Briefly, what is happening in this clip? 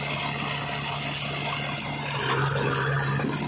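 Diesel engines of a JCB 3DX backhoe loader and a tractor running steadily.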